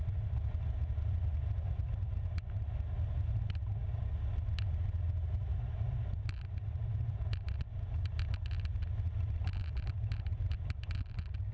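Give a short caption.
Polaris 570 ATV's single-cylinder engine running steadily as the quad rides a gravel trail, a constant low drone. Frequent short knocks and rattles come from the machine jolting over the rough ground.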